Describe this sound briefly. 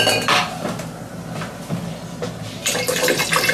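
Clinks as the straw lid comes off a stainless steel Stanley tumbler.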